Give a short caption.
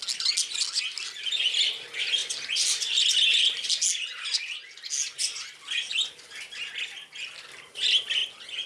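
A room full of budgerigars chattering continuously, a dense mix of warbling and many short, sharp chirps and calls.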